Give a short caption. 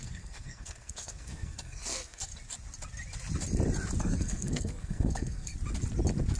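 Hoofbeats of a bay horse in harness on a sand arena, pulling a four-wheeled driving carriage, with a low rumble underneath.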